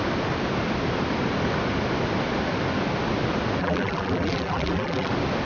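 Steady, even static hiss of a blank analogue video signal, the noise that goes with a snow picture.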